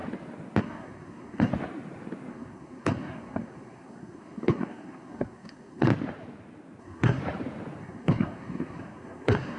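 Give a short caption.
Aerial firework shells bursting overhead in a steady volley.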